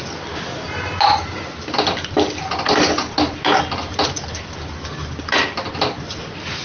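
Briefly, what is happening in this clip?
Water poured from a steel cup into a steel pan of brinjal curry.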